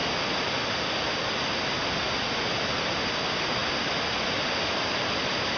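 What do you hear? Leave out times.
Fast-flowing mountain river rushing through rapids over boulders: a steady, even noise of white water.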